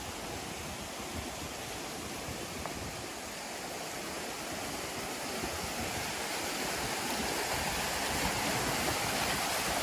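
Rushing water of a waterfall, a steady hiss that grows gradually louder.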